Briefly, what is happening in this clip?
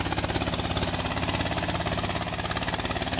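Single-cylinder diesel engine of a converted walk-behind tractor running steadily with a fast even chug, under load as it drives a heavily loaded four-wheel-drive cart through mud.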